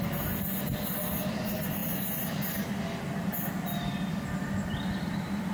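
Train running at the far end of the station, a steady low rumble, with wind noise on the microphone. A faint short rising whine is heard about four and a half seconds in.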